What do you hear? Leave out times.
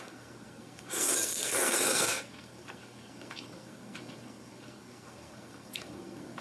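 A person slurping instant ramen noodles off chopsticks.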